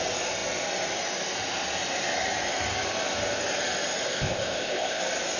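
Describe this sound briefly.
Hair dryer running steadily: an even, unbroken rush of fan and airflow noise with no change in speed.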